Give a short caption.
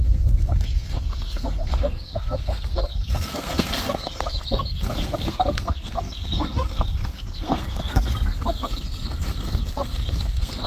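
Domestic hens clucking again and again.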